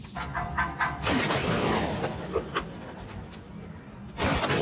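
A gunshot about a second in, followed by a short tail, and a second loud, rattling burst near the end.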